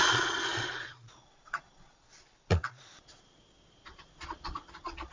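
A breath out on the microphone in the first second, then scattered, irregular clicks and keystrokes on a computer keyboard.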